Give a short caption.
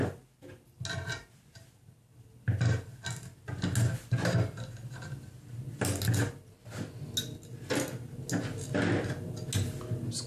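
Irregular clatter, clicks and knocks of an aluminium 3D-printer carriage plate and its linear bearings being handled and shifted on a tabletop while zip ties are fastened and pulled tight with pliers. The knocks come in scattered clusters.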